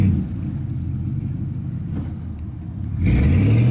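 Two-stroke engine of a 1975 snowmobile revving with a high whine, dropping back to a low idling rumble about half a second in. Near the end it revs up again, its pitch climbing quickly and then holding high.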